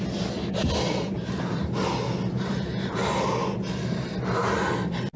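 A person gasping and breathing heavily, in ragged breaths about one a second, over a low steady hum. A short rising sound comes about a second in. The sound cuts off suddenly shortly before the end.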